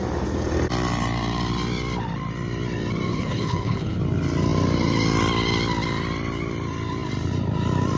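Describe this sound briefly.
Mini bikes' small engines running and revving as riders pull wheelies.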